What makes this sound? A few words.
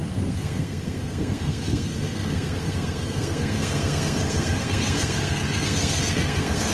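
freight train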